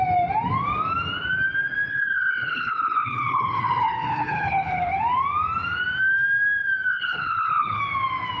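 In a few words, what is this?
siren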